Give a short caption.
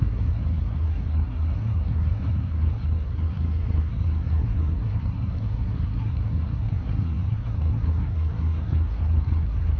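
Engine of a boat under way, heard from on board: a loud, steady low drone.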